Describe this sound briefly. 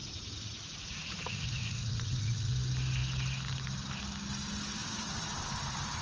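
Small mountain stream running over rocks, a steady rushing hiss, with an uneven low rumble underneath.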